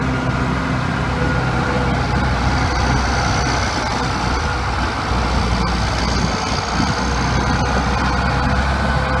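1999 Case IH MX110 tractor's six-cylinder diesel engine running steadily while the tractor drives, with a faint steady whine above the engine note.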